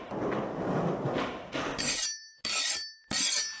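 About two seconds of noisy clatter, then three sharp crashes about half a second apart, each with a brief ringing.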